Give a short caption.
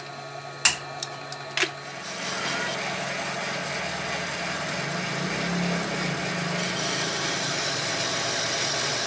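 Sharp metal clicks and knocks of tools being worked on a manual lathe while it stands.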